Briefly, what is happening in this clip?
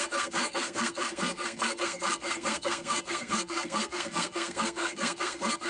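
Silky BigBoy 360 folding pull saw with coarse teeth cutting through a timber beam in fast back-and-forth rasping strokes.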